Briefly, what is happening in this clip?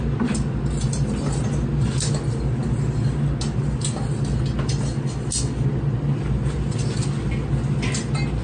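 Clinks and light knocks of ceramic dishes and utensils, scattered and irregular.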